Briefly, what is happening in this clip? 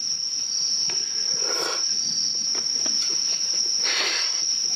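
Crickets chirping in a steady, high-pitched trill, with a few brief clicks and scrapes of chopsticks and bowls as two people eat.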